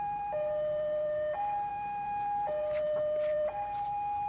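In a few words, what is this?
crossing alarm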